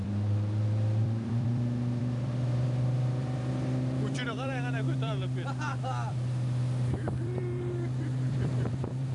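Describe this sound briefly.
Motorboat engine accelerating.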